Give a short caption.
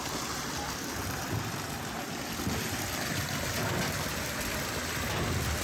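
Steady rushing water in a trout pond while a hand net is worked through it to catch fish.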